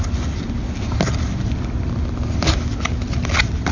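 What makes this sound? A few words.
trading cards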